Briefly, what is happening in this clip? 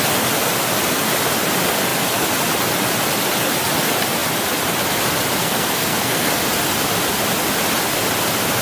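Waterfall roaring as it cascades over rocks, a loud steady rush of water.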